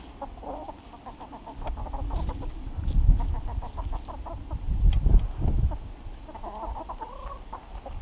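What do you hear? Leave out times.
Hens clucking on and off in short runs of calls.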